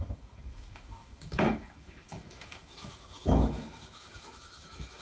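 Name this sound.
toothbrush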